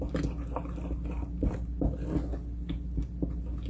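Wooden spoon stirring thick gochujang seasoning paste in a small ceramic bowl: irregular sticky, wet clicks and squelches, with two louder clicks about a second and a half and two seconds in.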